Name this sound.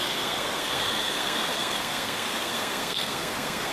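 hiss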